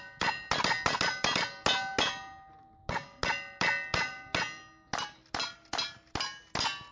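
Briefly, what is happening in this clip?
Rapid strings of gunshots from two cowboy action shooters' guns, each hit answered by the ringing clang of a steel plate target.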